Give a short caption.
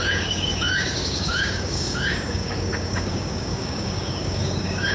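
Keel-billed toucan calling.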